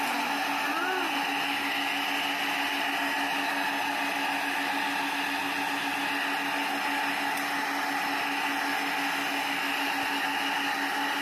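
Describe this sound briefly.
Small handheld hair dryer running steadily, a constant motor hum under rushing air, blowing into a metal bowl of chocolate pieces to melt them.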